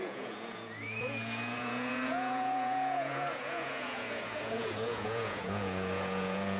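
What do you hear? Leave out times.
Trabant P60 rally car's two-stroke twin-cylinder engine revving hard, its pitch climbing and dropping again and again through gear changes as the car drives past on a special stage, in several passes cut one after another.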